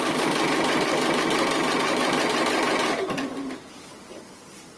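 Bernina sewing machine running steadily while free-motion stitching, needle going up and down rapidly, then slowing and stopping a little over three seconds in. A faint click follows near the end.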